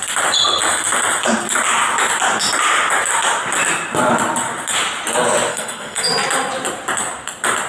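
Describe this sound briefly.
Table tennis practice: the ball is struck back and forth with rubber paddles and bounces on the table, a quick run of sharp clicks throughout.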